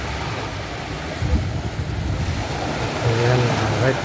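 Steady wind and sea noise with a low, uneven rumble. Near the end a brief voice-like wavering call rises over it.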